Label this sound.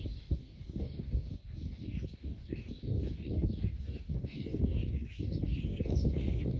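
bird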